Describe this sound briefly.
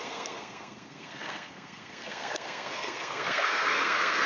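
Small sea waves washing up onto a sandy beach.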